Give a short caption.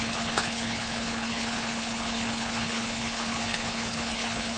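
Toothbrush bristles scrubbing the corroded plastic battery compartment of an electric fly swatter, a scratchy rustle with scattered small clicks and knocks.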